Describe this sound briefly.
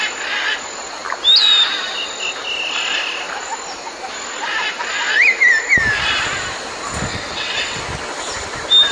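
Several birds calling in a rainforest: scattered whistles, chirps, short trills and falling calls over a steady background hiss.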